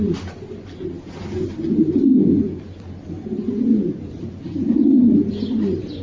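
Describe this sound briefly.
Domestic pigeons cooing over and over in low, repeated calls.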